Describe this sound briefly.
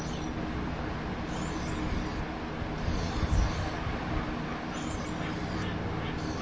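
Fillet knife blade being stroked by hand across a whetstone.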